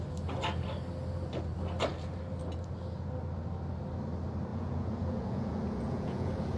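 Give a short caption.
Hyundai crawler excavator's diesel engine running steadily.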